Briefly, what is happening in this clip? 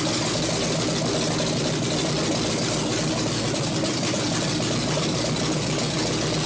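Ford F100 pickup's carbureted V8 engine running at a steady idle, even and unrevved.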